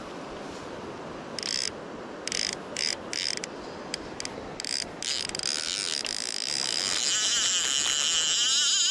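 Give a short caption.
Fly reel's click-and-pawl ratchet buzzing in bursts while a hooked salmon is played on a fly rod.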